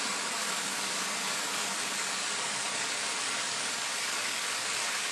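Hybrid rocket motor firing gaseous oxygen over a Plexiglas fuel grain through an aerospike nozzle: a loud, steady, even rushing roar.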